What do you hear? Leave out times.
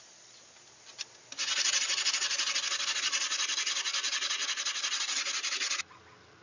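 Hand wire brush scrubbing the rusty steel blade of an antique masonry trowel with fast back-and-forth strokes, scouring off rust, in several long stretches broken by short quieter gaps. Before the first stretch there is a fainter hiss of foam fizzing on the blade.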